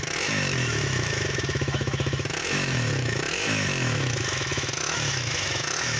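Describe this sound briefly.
KTM Duke 200's single-cylinder four-stroke engine idling and being blipped with the throttle several times, each rev rising and falling back to idle, heard from beside the exhaust. The bike has about 52,000 km on an engine that has never been opened.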